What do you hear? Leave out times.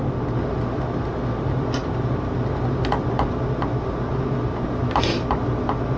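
Small precision screwdriver driving a screw into a plastic model train car's truck mount.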